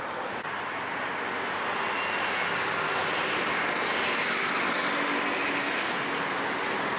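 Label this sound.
train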